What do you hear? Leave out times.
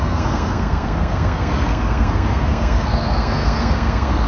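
Steady outdoor road-traffic noise, a low rumble with hiss, with several high-pitched whines rising and falling in pitch from electric RC cars running on the track.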